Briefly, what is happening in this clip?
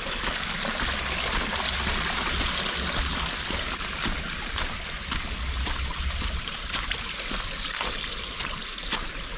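Steady trickling of a small stream.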